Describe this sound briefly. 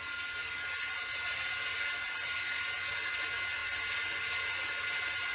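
A steady hiss with a faint high whine.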